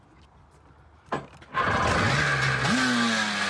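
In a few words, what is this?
jet ski engine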